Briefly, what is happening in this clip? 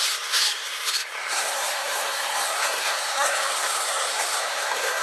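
A power drill with a long twist bit boring through sheet metal, with uneven grinding bursts.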